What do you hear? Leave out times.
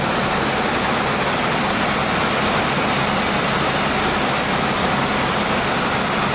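Helicopter in flight heard from inside the cabin: a steady, loud rush of engine and rotor noise with a few constant hum tones, unchanging in level.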